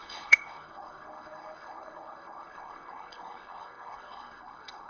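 A PTZ dome camera's pan/tilt drive motor whirring steadily, starting with a sharp click about half a second in.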